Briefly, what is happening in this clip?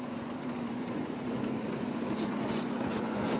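HO-scale model train running, heard from a camera car riding on the track: a steady rolling rumble with a low hum and scattered light clicks.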